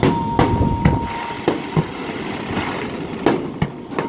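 Fireworks going off: a run of sharp bangs, about seven in four seconds, over a steady background rumble. A thin steady high tone sounds for about a second near the start.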